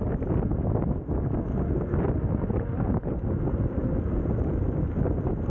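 Loud, gusty wind buffeting the microphone of a camera mounted low on a moving electric unicycle.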